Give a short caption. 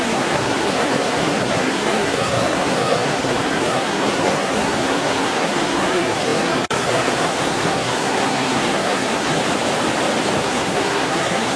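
Steady rush of a flowing stream.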